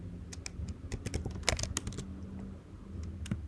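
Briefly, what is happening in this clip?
Typing on a computer keyboard: quick runs of key clicks in several bursts, separated by short pauses.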